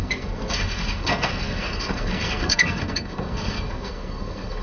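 A 5.3L LM7 V8 pickup running down the road with Cherry Bomb mufflers, heard from the open truck bed: a loud, deep exhaust and road rumble with frequent rattles and clicks. It eases off slightly near the end.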